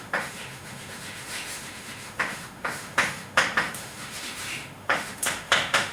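About a dozen sharp, irregular clicks and taps, bunched into two quick clusters, each with a short ringing tail.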